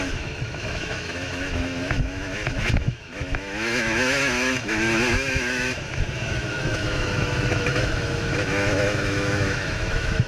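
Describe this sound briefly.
Single-cylinder two-stroke engine of a KTM 300 XC dirt bike at race pace, its pitch rising and falling again and again with the throttle, with wind rushing over the microphone.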